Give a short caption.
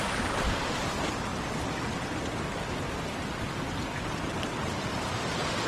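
Rushing water of a fast mountain stream, a loud steady rush that swells slightly now and then.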